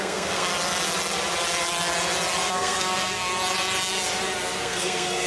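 Several 125cc micro sprint cars racing, their two-stroke engines making a loud, steady, many-toned buzz that shifts slightly in pitch and swells a little in the middle as the cars pass.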